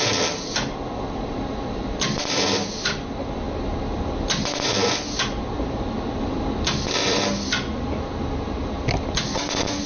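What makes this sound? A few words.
welder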